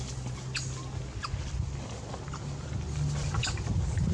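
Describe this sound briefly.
Young macaques giving short, high squeaks amid scattered clicks and scuffles as they clamber on a bamboo rail, over a low steady hum.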